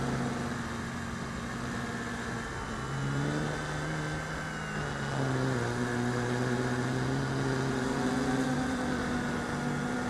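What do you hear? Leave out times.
RC Logger Xtreme quadcopter's brushless motors and propellers humming, heard from the onboard camera, several tones at slightly different pitches rising and falling together with throttle changes. It is flying on cracked, damaged 138 mm propellers with the rear left motor tilted 15–20 degrees out of line.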